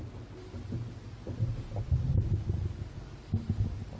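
Irregular low thumps and knocks with a low hum underneath, a sharper knock about two and a half seconds in and another near three and a half seconds.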